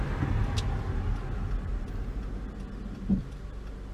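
Car driving on a wet road, heard from inside the cabin: a steady low engine and road rumble, with a single thump about three seconds in.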